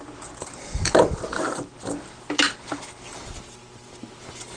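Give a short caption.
Handling noise on a wooden workbench: metal parts and tools clicking, clinking and rubbing.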